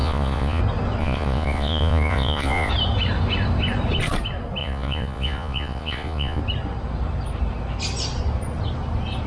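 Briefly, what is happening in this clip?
Backyard wild birds chirping.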